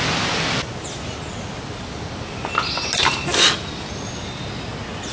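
A steady hiss for about a second, then faint bird chirps and a quick cluster of sharp clicks with a short rattle about two and a half seconds in: a metal snap carabiner being handled on heavy monofilament line.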